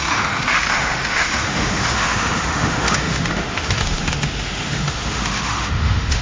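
Skateboard wheels rolling over rough concrete, a loud continuous gritty rumble with a few sharp knocks.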